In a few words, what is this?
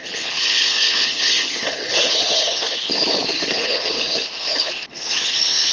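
power drill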